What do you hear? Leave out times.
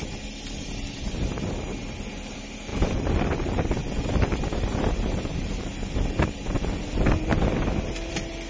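Fishing boat's engine running, with wind and sea noise, under a steady mechanical whine from the deck line hauler.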